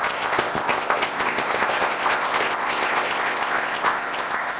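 Audience clapping, full and steady, then starting to die away near the end.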